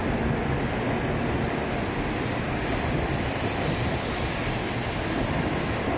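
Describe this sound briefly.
N700A Shinkansen train departing and running past close by: a steady rushing rumble of wheels on rail that grows a little as it gathers speed.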